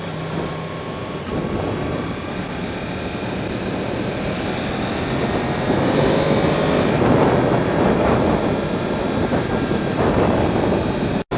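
2015 Yamaha YZF-R1's inline-four engine running on the move, with wind noise on the microphone. About halfway through the engine note rises as the bike accelerates and the wind noise grows louder. The sound cuts out for an instant near the end.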